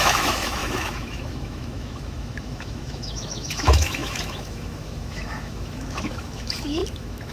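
A child dropping into a swimming pool: a loud splash as he goes under, then water lapping, and a shorter splash about three and a half seconds in as he comes back up.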